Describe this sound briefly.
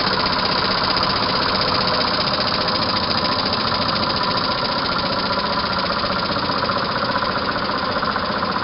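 PM Research No. 5 single-cylinder vertical model steam engine running steadily at speed, with a fast, even beat.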